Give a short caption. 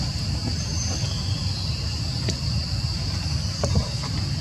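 Steady, high-pitched drone of insects in forest, over a low rumble, with a couple of faint clicks.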